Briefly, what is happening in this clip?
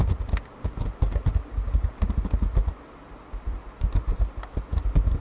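Typing on a computer keyboard: a few scattered keystrokes.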